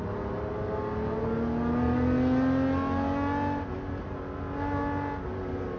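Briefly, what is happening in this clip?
Porsche race car's engine, heard from inside the cockpit, accelerating hard under full throttle.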